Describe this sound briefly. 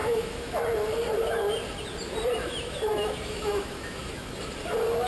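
Hounds giving tongue far off on a wild boar's trail.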